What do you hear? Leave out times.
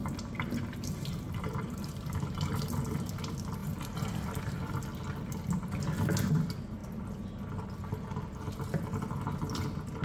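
Kitchen tap running into a stainless steel sink as raw beef is rinsed under the stream, with a few sharp knocks.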